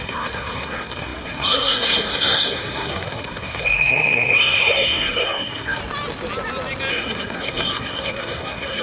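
A referee's whistle blown once about three and a half seconds in, a steady shrill blast of about a second whose pitch steps up just before it stops. Players' shouts come before it, with a constant outdoor hiss underneath.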